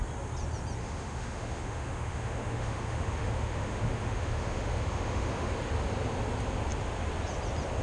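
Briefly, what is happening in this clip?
Steady low rumble of wind on the microphone.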